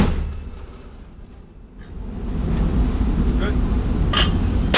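Two loud booms of heavy weapons fire, about five seconds apart. Each comes about half a second after a sharper crack, over a steady low rumble.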